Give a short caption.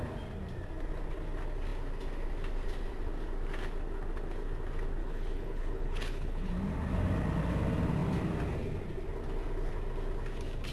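Mercedes-Benz Citaro city bus's rear-mounted diesel engine idling steadily while the bus stands at a stop.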